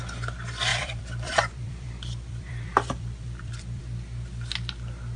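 A Luma WiFi power adapter being slid out of its small cardboard box and handled with its coiled cord: cardboard rubbing and scraping, then a few scattered light clicks and knocks. A steady low hum runs underneath.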